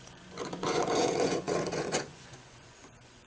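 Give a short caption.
Steel scribe dragged hard around a clamped pattern, scratching a deep line into a metal knife blank.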